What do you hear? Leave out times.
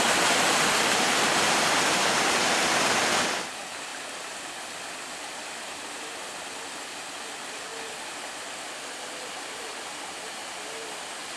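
Glen stream rushing and splashing down a rocky cascade.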